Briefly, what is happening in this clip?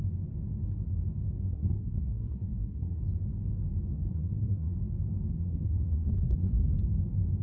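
Car driving slowly on an unpaved gravel lane, heard inside the cabin: a steady low rumble of engine and tyres, with a few faint clicks scattered through it.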